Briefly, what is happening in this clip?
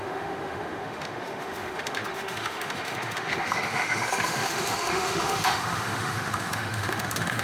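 Breville VKJ367 Hot Cup dispenser boiling water with a steady rumble.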